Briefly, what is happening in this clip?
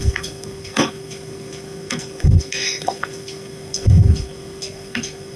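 Irregular light clicks and taps from handling the laptop's plastic bottom cover.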